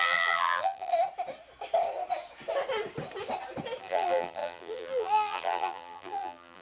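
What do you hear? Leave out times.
A toddler laughing: choppy bursts of giggling with a few higher squeals.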